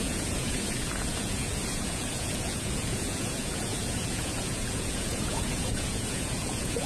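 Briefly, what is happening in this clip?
Small stream flowing.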